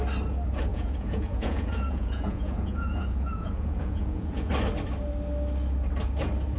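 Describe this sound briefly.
Skid steer working, its engine running steadily, with frequent clanks and knocks.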